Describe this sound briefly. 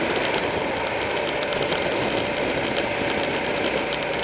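Steady wind rush on the microphone of a camera riding on a motorcycle at road speed, with the motorcycle's engine running underneath.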